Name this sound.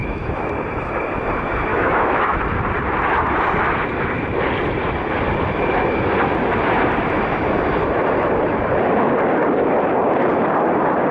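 jet aircraft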